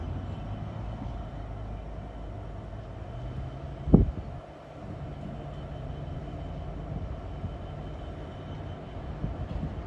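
Class 66 diesel locomotive's two-stroke V12 engine running low and steady as the locomotive creeps forward with its wagons. A single thump comes about four seconds in.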